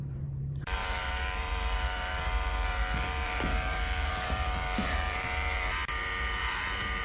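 Corded electric hair clippers buzzing steadily as they shave a head down to the scalp, starting about half a second in.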